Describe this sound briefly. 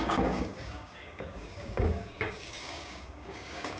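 Kitchen cabinet drawers and a corner carousel pull-out being opened and closed, their runners sliding and the fronts and baskets knocking shut.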